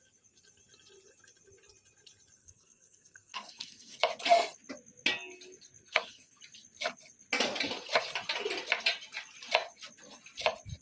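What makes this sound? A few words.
cooking pot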